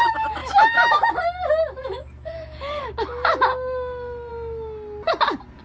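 Young women squealing and laughing in high-pitched, excited bursts, with one long drawn-out squeal about three and a half seconds in.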